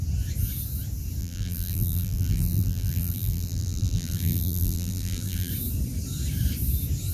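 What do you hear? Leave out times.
Exposed tidal mudflat crackling and popping with many tiny bubbles bursting in the mud, a sound the uploader puts down to mudflat crabs breathing. Under it runs a steady low rumble of wind on the microphone.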